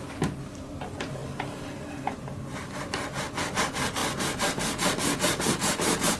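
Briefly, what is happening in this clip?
Bread knife sawing down through a home-baked loaf held in a slicing guide, with quick, even back-and-forth strokes.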